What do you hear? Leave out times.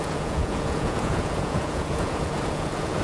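Wind and rain rushing over a helmet-mounted camera on a Suzuki Bandit motorcycle cruising at motorway speed in heavy rain. The bike's inline-four engine drones at a steady pitch underneath.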